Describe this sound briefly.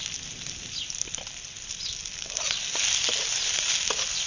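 Sliced onions frying in hot oil in a metal wok (kadai), sizzling steadily, with a flat metal spatula scraping and tapping against the pan as they are stirred.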